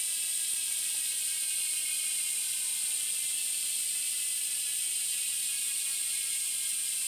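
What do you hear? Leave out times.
AMP Prime carbon road wheel's freehub buzzing as the rear wheel freewheels.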